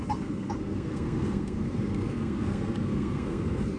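Steady cabin noise inside an Airbus A320-214 on approach to land: the CFM56 turbofan engines and the airflow over the fuselage make an even low rumble, heard from a window seat over the wing.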